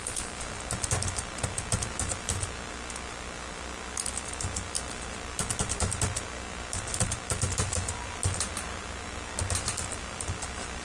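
Typing on a computer keyboard in several short bursts of keystrokes with pauses between them.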